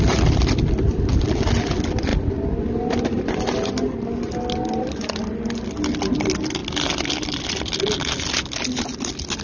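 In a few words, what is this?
plastic wrapper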